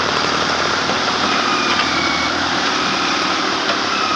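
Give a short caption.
Husqvarna chainsaw cutting through a large tualang log.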